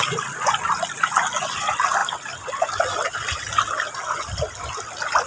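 Shallow, clear stream trickling and bubbling over a bed of pebbles, a steady babble of small splashes.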